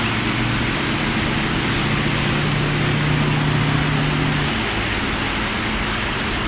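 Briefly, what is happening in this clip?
A motor humming in the background, its pitch shifting up and down in steps.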